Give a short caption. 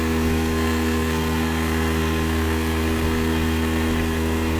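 Small Mercury tiller outboard motor running steadily with the boat under way.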